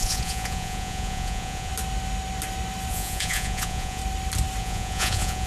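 Trading cards being slid into plastic sleeves and rigid top loaders by hand: a few scattered, separate plastic clicks and rustles over a steady low electrical hum with a faint steady whine.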